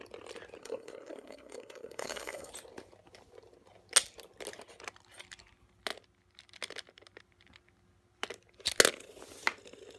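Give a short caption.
Scattered clicks and taps from a plastic spinning top being handled and spun on a wooden floor.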